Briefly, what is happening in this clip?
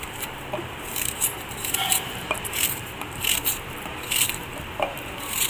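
Pieces of fresh coconut dropped one at a time into an empty stainless-steel mixer-grinder jar, giving light, irregular taps and clinks against the steel and the blades.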